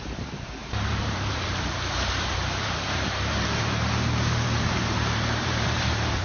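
Muddy water surging and splashing over the bonnet of a 4WD driving through a flooded track, over the steady low hum of its engine under load. The rushing starts suddenly about half a second in and the engine hum drops away near the end.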